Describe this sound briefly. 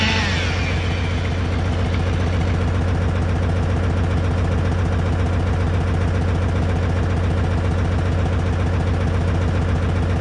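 An engine idling steadily, a loud, even, unchanging hum with no revs.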